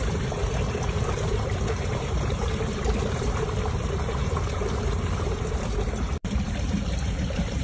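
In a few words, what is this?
water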